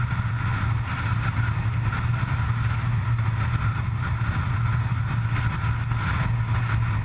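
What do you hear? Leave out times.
Vehicle driving at steady speed on an open road: a constant low drone of engine and road noise, with a steady higher hum over it and no change in pace.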